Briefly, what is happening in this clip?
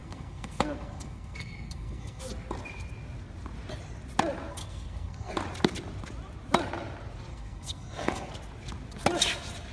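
Tennis ball being struck by racquets and bouncing on a hard court in a baseline rally.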